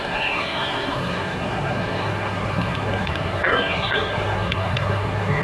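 Frogs calling in a pond: a few sharp, twanging calls that drop quickly in pitch, one at the start, a pair about three and a half seconds in and another near the end. Faint high bird notes and a low steady hum run underneath.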